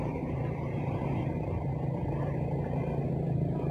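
An engine running steadily in the background, a low even drone.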